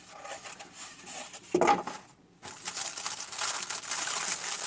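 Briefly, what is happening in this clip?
Hands unpacking a light kit: intermittent rustling of paper inserts and cardboard packaging.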